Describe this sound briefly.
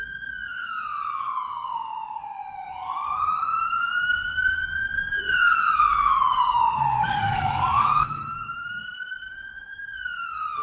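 Ambulance siren wailing, its pitch rising and falling slowly through about three cycles.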